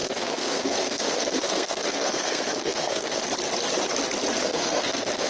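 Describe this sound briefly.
Shallow, rocky creek running steadily over stones, with a few faint clicks scattered through.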